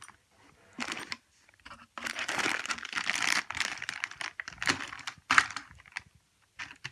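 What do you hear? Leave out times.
Rummaging through a wooden dresser drawer: clothes and objects rustling and being shifted.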